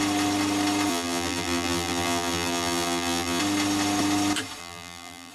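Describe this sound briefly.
Myford ML7 lathe running free, driven by its half-horsepower Crompton electric motor.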